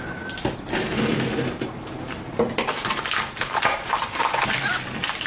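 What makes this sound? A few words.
bubble wrap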